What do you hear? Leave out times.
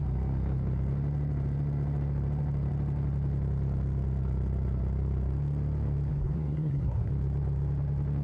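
Engine of a CF Moto side-by-side UTV running steadily as it drives along a trail.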